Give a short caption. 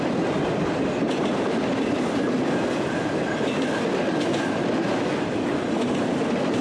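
Autorack cars of a long freight train rolling past at trackside: a steady, loud rumble and clatter of steel wheels on the rails, with a faint high wheel squeal coming and going.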